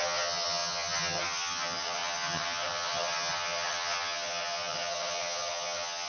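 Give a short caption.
Electric pet grooming clipper running with a steady buzz while trimming the fur on a dog's paw.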